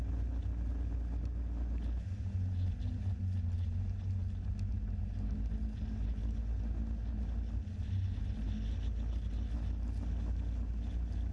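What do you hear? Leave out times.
Snowmobile engine running steadily at trail speed, a loud continuous drone.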